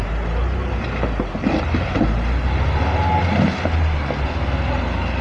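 Off-road SUV's engine working hard in low gear as it drives through a muddy marsh and into brush, with several sharp knocks and cracks over it, the loudest a little over one and a half seconds in.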